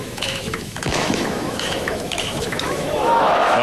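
A table tennis rally: a quick series of sharp clicks as the ball is struck with the bats and bounces on the table. About three seconds in, the crowd breaks into applause and cheering as the point is won, with a man's voice calling out near the end.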